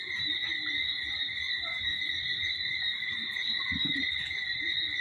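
Steady, unbroken high-pitched chorus of insects, with a faint low rumble underneath.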